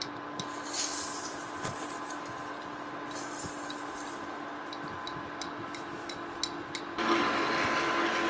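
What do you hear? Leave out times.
Metal lathe running steadily with light clinks of metal chips.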